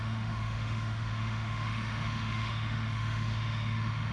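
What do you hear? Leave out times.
A vehicle engine running at a steady speed with a constant low note.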